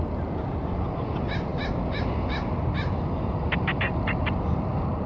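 Boeing 747 LCF Dreamlifter on final approach, its four jet engines a steady low rumble. Over it a bird calls about five times in an even series, then gives a quick run of short calls near the end.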